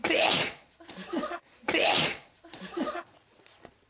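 A man sneezing loudly twice, about a second and a half apart, with a brief vocal sound after each sneeze.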